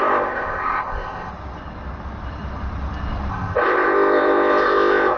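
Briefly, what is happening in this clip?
Amtrak Auto Train's GE Genesis P42 diesel locomotive approaching and passing.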